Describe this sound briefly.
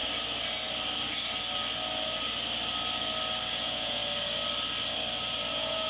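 Massey Ferguson 385 tractor's four-cylinder diesel running steadily while its front-mounted hydraulic pruner spins its disc saw blades through tree branches.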